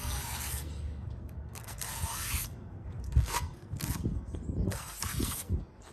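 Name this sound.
spray can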